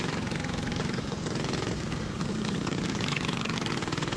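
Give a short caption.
Predator 212 single-cylinder kart engine running at a steady, moderate speed with no revving, the kart rolling at caution pace on the dirt track.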